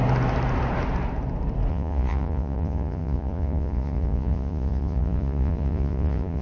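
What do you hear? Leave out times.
Steady low background rumble.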